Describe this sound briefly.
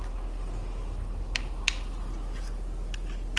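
About five small, sharp plastic clicks and taps.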